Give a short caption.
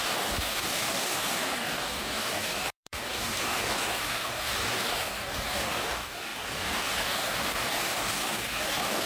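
Small sea waves washing up onto a sandy beach.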